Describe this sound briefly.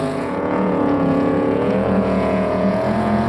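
Drag boat's racing engine running loud at high revs, its pitch wavering up and down.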